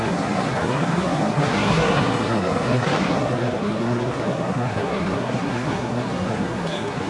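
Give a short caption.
Boat engines running at low cruising speed with the wash and splash of churning wake water, and wind on the microphone.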